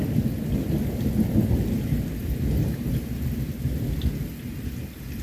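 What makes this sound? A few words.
thunder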